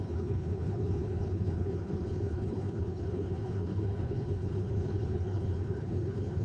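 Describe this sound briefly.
Cockpit sound of an Airbus A320 full flight simulator: a steady rumble and hiss of simulated jet engines and airflow, with faint whining tones that drift slowly up and down in pitch.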